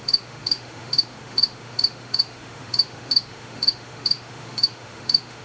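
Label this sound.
cricket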